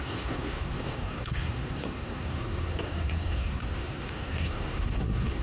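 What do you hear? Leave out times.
Close-miked eating sounds: scattered mouth clicks and smacks as a man chews grilled fish and grilled bamboo shoot.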